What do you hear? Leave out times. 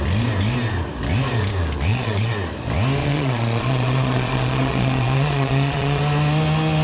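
Stihl 088 chainsaw's two-stroke engine running a surface-drive propeller that churns water in the hull, its pitch wavering and dipping with the throttle.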